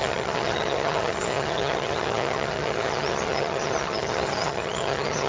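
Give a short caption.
Water rushing steadily over a small stepped waterfall.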